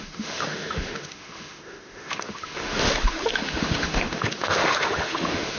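Water splashing and sloshing over a steady river hiss, with scattered small clicks and knocks that grow busier from about halfway through.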